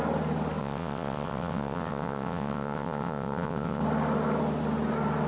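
Steady low engine rumble with a constant hum, unchanging throughout.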